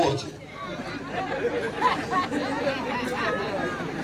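Speech: a man's voice briefly at the start, then quieter voices of people talking among a crowd.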